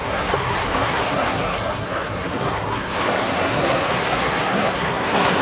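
Atlantic surf washing onto the beach, with wind on the microphone. The wash swells about halfway through and again near the end.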